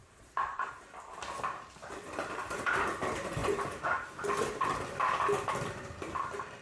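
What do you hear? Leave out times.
Smooth Collie puppies barking repeatedly in play.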